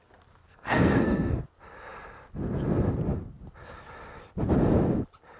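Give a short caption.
A person breathing heavily.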